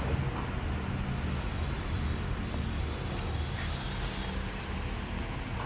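Steady low rumble of street traffic, with engines running.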